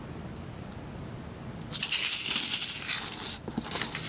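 Metal jewelry chains jangling and clinking as they are handled and moved. The jangling starts about two seconds in and lasts about a second and a half.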